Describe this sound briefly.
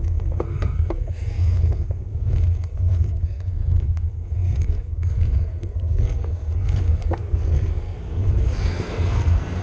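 Steady low rumble of a road bike climbing, picked up through a handlebar-mounted camera, with scattered clicks and rattles.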